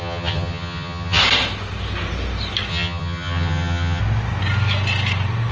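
A steel spoon stirring soaked rice in a pot of water, with scattered clinks and scrapes against the aluminium pot. A steady low hum comes in about three seconds in and stays under the stirring.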